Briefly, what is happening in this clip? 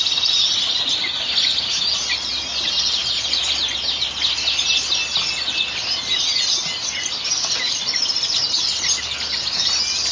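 Many caged finches and canaries chirping and twittering at once: a dense, continuous chorus of high, quick calls and trills with no pause.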